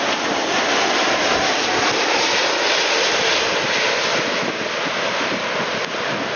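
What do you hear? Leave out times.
Airbus A380 jet engines on final approach passing low overhead.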